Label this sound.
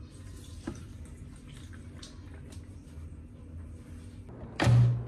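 blender jar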